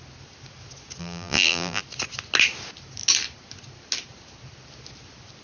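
Plastic lids of two small Vaseline pots snapping open: two sharp clicks about a second apart, then a few lighter clicks as the plastic pots are handled.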